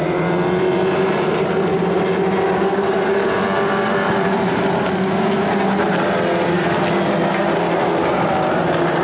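A pack of Micro 600 sprint cars racing on a dirt oval, their 600 cc motorcycle engines held at high revs in a loud, steady, blended engine note.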